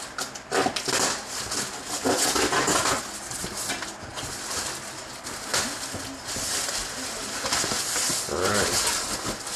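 Cardboard flaps and plastic sheeting being pulled, scraped and crinkled by hand as a large shipping box is opened, with a sharp crack a little before six seconds in.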